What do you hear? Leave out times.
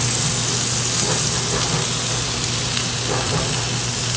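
Chicken pieces and a tikki patty sizzling steadily on a barbecue grill.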